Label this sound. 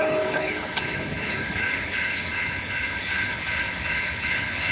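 crossing bell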